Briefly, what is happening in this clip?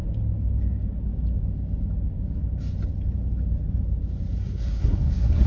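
Car cabin noise while driving slowly: a steady low rumble of engine and tyres on the road.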